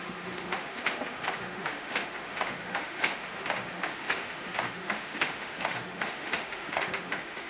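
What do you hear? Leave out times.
Sharp MX-series multifunction copier running a booklet copy job.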